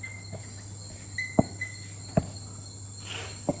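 Blue marker writing on a whiteboard: a few short faint squeaks and several light taps of the tip on the board. A steady high-pitched tone and a low hum run underneath.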